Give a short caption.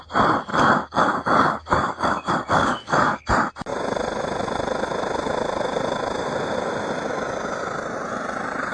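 Liquid-fuel camp stove burner running with a steady hiss.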